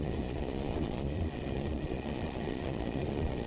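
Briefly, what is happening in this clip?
Passenger train running steadily along the track, heard from an open carriage window: a continuous rumble of wheels on rail mixed with rushing air.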